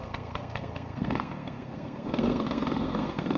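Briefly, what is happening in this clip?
Dirt bike engine running and being revved.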